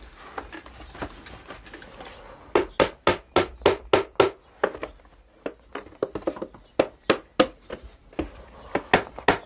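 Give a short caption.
Small hammer tapping nails to fix the wooden sideboards into a garden trug.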